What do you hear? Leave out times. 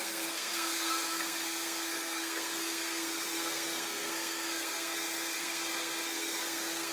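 Vitamix blender motor spinning up.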